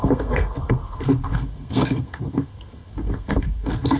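A few faint, irregular clicks and light rustling as a battery is fitted into a Sony ZV-1 compact camera's battery compartment.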